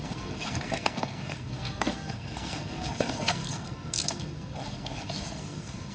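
Irregular clicks, taps and rustles of a cardboard toy box and a plush toy chick being handled, with a short cluster of sharper knocks about four seconds in.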